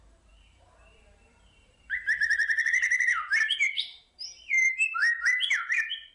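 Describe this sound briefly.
White-rumped shama (murai batu) singing loud, varied phrases: clear whistles and falling glides that run into fast strings of short notes, in bursts with brief pauses between them.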